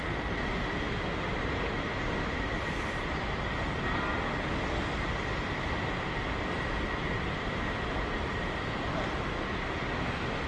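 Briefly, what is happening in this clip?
Steady mechanical rumble and hiss at an even level, with a faint high whine.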